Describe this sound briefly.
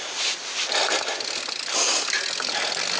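Mountain bike rolling down a dirt forest singletrack.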